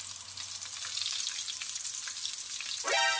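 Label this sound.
frying food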